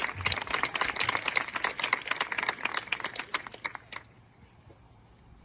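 Audience clapping, a dense patter of hand claps that dies away about four seconds in.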